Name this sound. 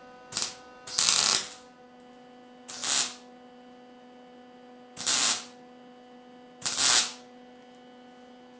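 MIG welder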